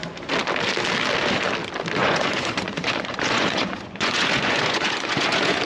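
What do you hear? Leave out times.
Dry potting compost poured and scooped into cut plastic bottles.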